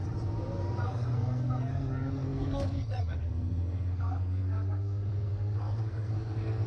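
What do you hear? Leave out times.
Toyota 2JZ inline-six engine in a GT86 drift car, heard from inside the cabin, revving up and down hard as the car is driven.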